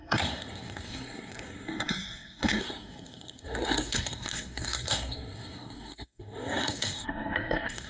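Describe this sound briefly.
Fingerboard tricks: sharp clacks as the little board's deck and trucks pop off and land on hard stone and wooden obstacles, about a dozen in all and some in quick clusters, with the wheels rolling on the surface in between.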